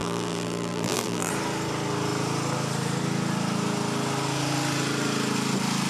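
An engine running steadily at constant speed, with a short clatter about a second in.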